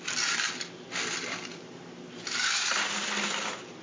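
Quarters rattling in a dryer's metal coin box as it is handled, then poured out of the box into a plastic bucket in one long metallic rush of coins lasting just over a second, about two and a half seconds in.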